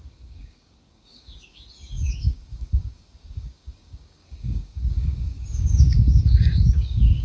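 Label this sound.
birds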